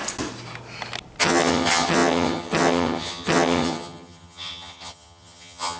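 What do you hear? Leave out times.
A series of sharp bangs, each ringing off briefly.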